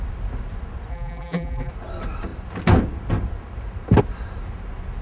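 Car door and handling clunks: five sharp knocks over a low steady rumble, the two loudest about a second and a quarter apart near the middle.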